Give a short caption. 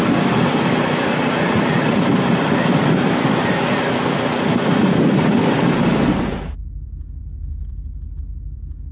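A vehicle engine running, heard from inside the cab.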